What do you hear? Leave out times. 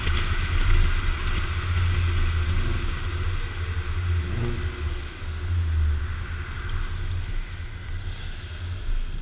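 Volkswagen Passat 3.6L VR6 exhaust with Magnaflow mufflers, heard right at the tailpipe as the car pulls away and accelerates.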